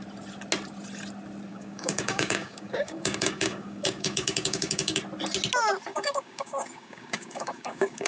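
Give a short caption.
Wire whisk beating cake batter in a metal bowl.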